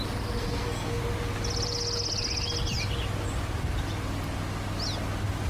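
A steady low engine rumble, with a songbird giving a rapid high trill about two seconds in and short chirps later.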